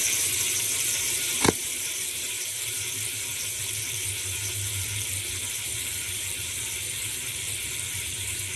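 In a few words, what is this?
bicycle hub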